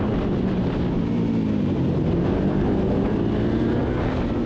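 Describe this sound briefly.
Suzuki sport quad's engine under the rider, revved up and down over and over.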